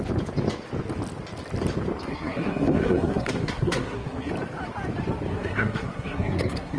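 Wind buffeting the microphone over open water: a steady low rush that swells to its loudest about two and a half seconds in, with faint voices in the background.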